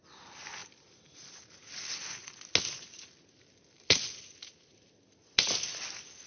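Axe chopping into a tree trunk near its base: three sharp strikes about a second and a half apart, with a rustling hiss between them.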